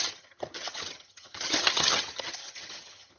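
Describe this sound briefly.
Packaging crinkling and crumpling in the hands as a perfume box is unwrapped.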